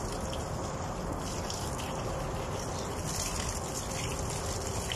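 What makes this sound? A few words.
garden hose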